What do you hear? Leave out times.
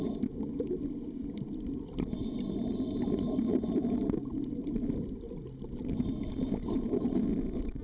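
Muffled underwater sound picked up by a submerged camera.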